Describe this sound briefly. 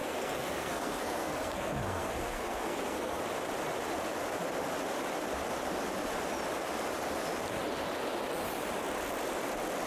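Fast river current rushing over shallow rapids, a steady, unbroken rush of water.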